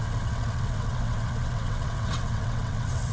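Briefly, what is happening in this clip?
Mk48 narrow-gauge diesel locomotive idling steadily while standing at the head of its train.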